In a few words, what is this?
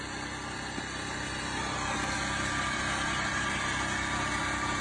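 sledgehammer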